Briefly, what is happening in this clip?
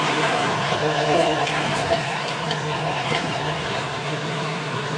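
Caterpillar 289D compact track loader's diesel engine running steadily under load while it pushes into a pile of pit run gravel and dirt. A hydraulic whine comes and goes over the engine, with scattered knocks and scrapes from the bucket and tracks on rock.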